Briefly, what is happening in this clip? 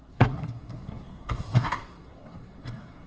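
An aluminium inner pot clanking as it is set down into a commercial electric rice cooker.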